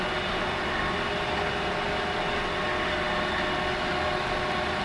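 Metal lathe running at about 600 RPM with the power feed engaged, turning down a hydraulic cylinder piston rod: a steady mechanical hum with a few faint steady whining tones.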